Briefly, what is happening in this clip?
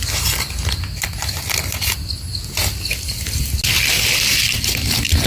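Dry leaf litter rustling and crackling with scattered small snaps as a hand digs through it and pulls mushrooms out of the forest floor.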